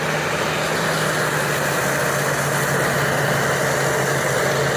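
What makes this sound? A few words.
combine harvester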